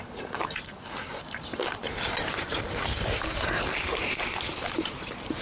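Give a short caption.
People chewing and slurping braised warty sea squirts and noodles, with chopsticks and serving tongs clicking against dishes.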